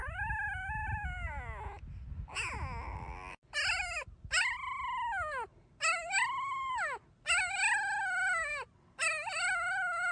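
Very young husky puppies howling: a run of about six short, high-pitched howls, each rising and then falling in pitch, with brief gaps between them.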